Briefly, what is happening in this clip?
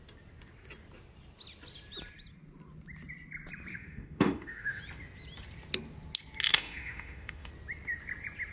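Small birds chirp now and then behind a series of clinks and knocks of metal on a stainless steel camp table.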